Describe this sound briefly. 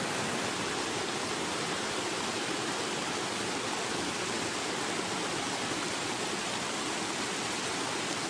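Loud, steady rush of stream water pouring and splashing over boulders in small cascades.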